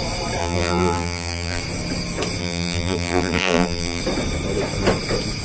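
Crickets chirping steadily in the night background, with one sharp knock a little over three seconds in, the loudest sound in the stretch.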